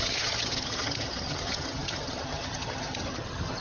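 Magnesium burning on a block of dry ice: a steady hiss with scattered sharp crackles as sparks fly.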